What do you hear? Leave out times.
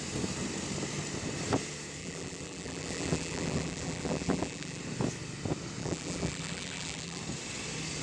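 Motorcycle engine running on the move.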